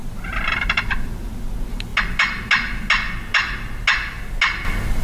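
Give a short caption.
Turkey calling: hen-style yelps on a hunter's turkey call.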